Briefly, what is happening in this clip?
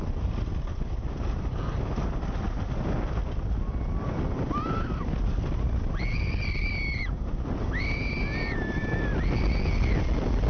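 Boulder Dash, a CCI wooden roller coaster, its train running fast along the wooden track: a loud, steady roar of wheels and wind on the microphone.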